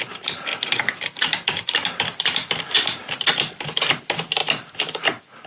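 Rapid, irregular clicking and ticking from a golf shaft puller as it presses an iron head off its heated shaft, several clicks a second.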